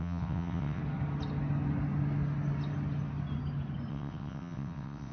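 A motor vehicle engine running with a steady low hum, which fades out about four seconds in.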